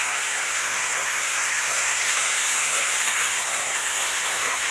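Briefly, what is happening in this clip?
Steady rush of running water in a pool, with faint voices underneath.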